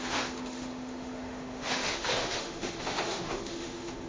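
A few knocks and clicks of hands working at an air compressor's pressure switch over a steady low hum. The compressor does not start: its tank is already full of air.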